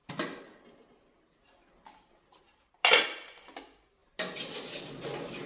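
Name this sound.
cooking pot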